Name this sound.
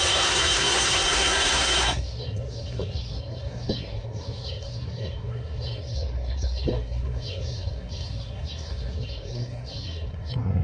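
cordless drill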